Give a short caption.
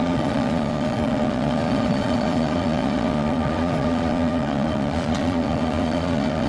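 Sumitomo HA60C asphalt paver's diesel engine running steadily while paving: a constant drone with a steady whine over it.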